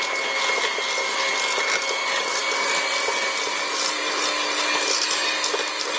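Electric hand mixer running steadily at one speed, its beaters churning cream cheese in a stainless steel bowl, with a steady high whine.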